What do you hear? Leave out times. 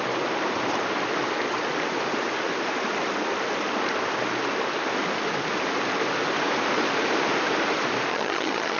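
A mountain creek running steadily over rocks.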